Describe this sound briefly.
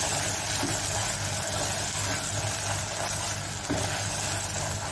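Hot oil sizzling in a pan as fried onions and ginger-garlic paste are stirred with a spatula.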